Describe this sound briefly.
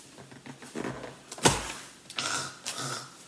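Cardboard shipping box being opened by hand: scratching, scraping and tearing at the taped flaps, with knocks as the box is handled.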